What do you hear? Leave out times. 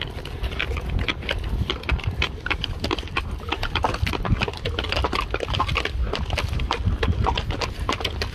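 Horse hooves clip-clopping in an irregular run of sharp hoof strikes, over a steady low rumble.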